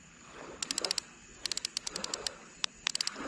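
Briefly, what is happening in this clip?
Spinning reel's drag clicking rapidly in several stop-start bursts as a fish pulls line off: an alligator gar making a run on the bait.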